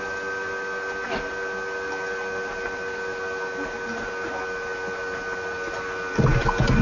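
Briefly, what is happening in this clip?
Steady electrical hum made of several fixed tones.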